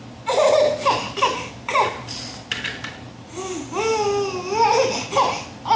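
A baby squealing, giggling and babbling in a string of short high calls, with a longer wavering babble about three and a half seconds in.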